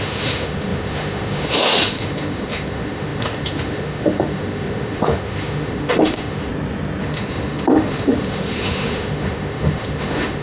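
A person blowing their nose into a tissue once, a short rush about one and a half seconds in. After it come a few small clicks and knocks of eating at the table and sipping a drink through a straw, the sharpest click about seven and a half seconds in.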